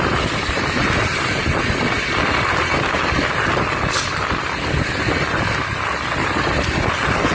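Steady wind rush over the microphone and road noise from riding on a motorcycle.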